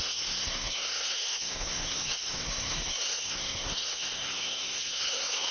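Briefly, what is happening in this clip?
Handheld angle grinder cutting through a green marble tile, a loud, steady, high-pitched grinding hiss.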